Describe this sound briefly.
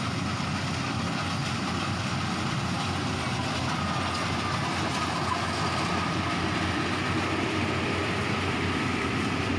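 Engine-driven rice harvesting machinery running steadily: a combine harvester and a threshing machine working the crop, giving an even mechanical drone that does not break or change in level.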